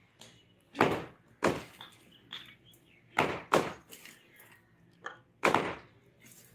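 Hammers striking and breaking reinforced concrete at the edge of a roof slab: about seven sharp, irregularly spaced blows, each with a short ring after it.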